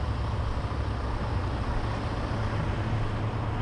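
Steady, loud machinery drone with a low hum underneath, unchanging throughout.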